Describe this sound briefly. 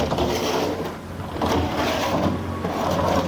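Continuous rustling and clattering of spare parts being rummaged through in search of a flyback transformer, over a low steady hum.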